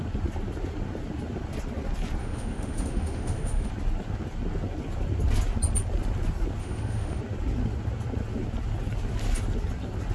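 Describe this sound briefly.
Steady low road and engine rumble of a car driving along, heard from inside the cabin, with a few faint knocks over bumps.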